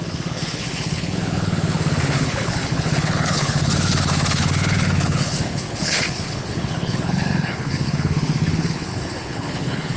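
Motorcycle engine running steadily, swelling loudest as a motorcycle passes close by about halfway through, with a short sharp knock just after.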